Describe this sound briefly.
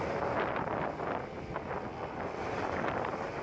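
Wind buffeting the microphone, with the steady drone of a radio-controlled Extra 300 aerobatic model plane's motor underneath as it flies low and nose-high.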